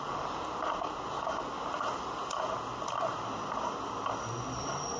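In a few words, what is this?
vape atomizer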